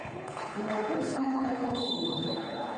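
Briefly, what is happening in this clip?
Players and spectators shouting and calling out in a large, echoing gymnasium, with sharp slaps and thuds of a volleyball being struck at intervals during a rally.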